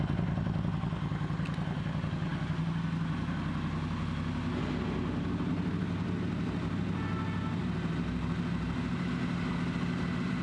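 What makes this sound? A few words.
motorcycle engine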